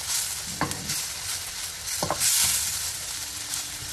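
Chopped onion and garlic sizzling in butter and oil in a steel wok while a wooden spatula stirs them. The spatula knocks against the pan twice, with a swell of sizzle and scraping after the second knock.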